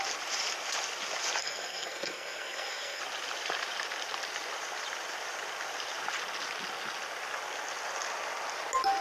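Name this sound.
clink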